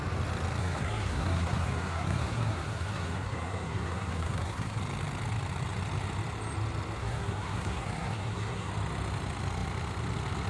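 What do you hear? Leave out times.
New Holland 3630 tractor's three-cylinder diesel engine running steadily under load as it drags a land leveller through soil.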